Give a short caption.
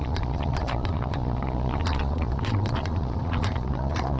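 Heavy rain while a vehicle drives through it: a steady low rumble of engine and wind under the hiss of the downpour, with frequent sharp ticks of raindrops striking close to the microphone.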